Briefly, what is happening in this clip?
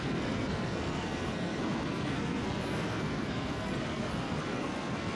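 Steady rushing of surf on the beach, mixed with wind on the microphone.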